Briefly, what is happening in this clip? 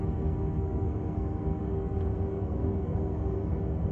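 Diesel-electric locomotive engine idling, heard from inside the cab as a steady drone with a low hum.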